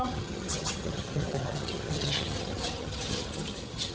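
Boxer dogs moving about on a laminate floor: a brief high whine about a quarter second in, then claws clicking on the floor and a few soft thumps of paws.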